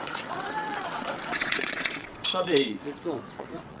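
Tea poured in a stream from a stainless steel teapot into a glass, splashing as it fills, then a short sharp clatter about two and a half seconds in.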